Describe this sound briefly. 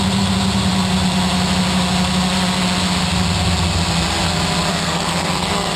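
Electric motors and propellers of an XP2 quadcopter running steadily, heard close up from the camera mounted on the craft, their several pitches wavering slightly as the throttle changes.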